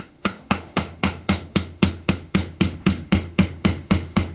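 Hammer tapping a pin back into the frame of a Smith & Wesson M&P 9 pistol: a steady run of sharp taps, about four a second.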